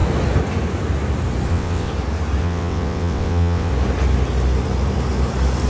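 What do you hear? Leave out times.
Steady highway traffic noise from heavy diesel trucks and cars passing on a multi-lane road, mostly tyre and engine noise with a strong deep low end.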